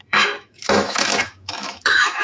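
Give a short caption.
Small plastic clicks and taps as toy train parts and a screwdriver are handled on a tabletop.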